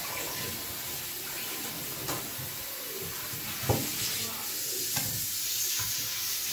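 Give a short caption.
Hands handling a cake plate on a table: a steady hiss with light rustling, and a few short knocks as the plate is shifted and turned.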